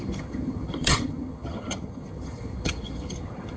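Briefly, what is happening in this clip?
Marker tip scratching across card in short, repeated coloring strokes, faint and scratchy.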